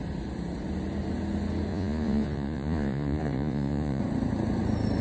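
Coleman mini bike's small single-cylinder engine running at speed as the bike comes closer, getting steadily louder.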